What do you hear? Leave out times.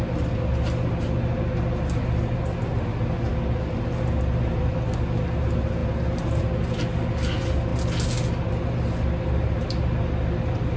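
Steady low electrical hum.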